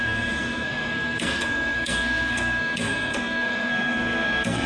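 Cooling fan of a Lincoln Easy-MIG 140 MIG welder running steadily with a constant high tone over a low hum, the machine powered up with no welding going on. Several sharp clicks sound over it.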